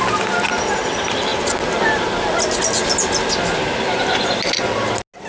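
Light clicks and handling noises from hands fitting alarm wiring under a motorcycle seat, over a steady faint background with a few short, faint high chirps. The sound drops out abruptly near the end.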